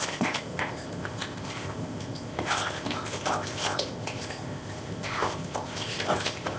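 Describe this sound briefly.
Wooden spatula stirring a thick, sticky mixture of cooked grain and jaggery in a metal kadai, with irregular scrapes and knocks against the pan.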